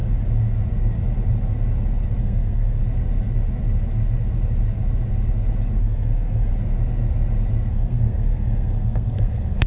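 Airbus A380 cabin noise over the wing during the climb: a steady low rumble from the Engine Alliance GP7200 engines at climb power and the airflow. About nine and a half seconds in there are a few sharp clicks and knocks, and then the sound cuts off.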